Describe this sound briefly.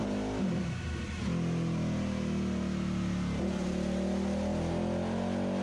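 Honda CRF450 single-cylinder four-stroke engine, built with a Racers Edge head, Web Cam camshaft and 14.3:1 piston, running on a dyno and being revved up and down over and over.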